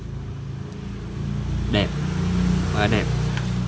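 A motor vehicle's engine running steadily as a low hum, growing louder about halfway through.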